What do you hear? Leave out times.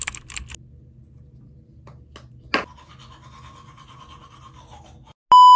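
Crinkling and clicking as a toothpaste tube and an electric toothbrush are handled.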